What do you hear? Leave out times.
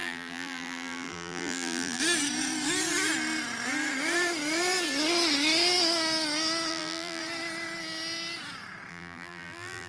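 Nitro RC monster trucks' small two-stroke glow engines revving up and down as they race, a high buzzing whose pitch keeps rising and falling with the throttle. It grows louder at times as a truck passes close.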